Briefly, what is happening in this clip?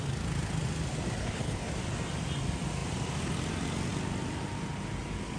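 Street traffic: the engines and tyres of a pickup truck, cars and motor scooters passing close by, a steady low rumble.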